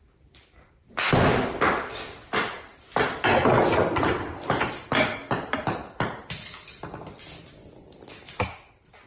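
A golf iron striking a ball off a hitting mat with a sharp crack, followed by a run of knocks and clatters that grow quieter over several seconds, and one more lone knock near the end.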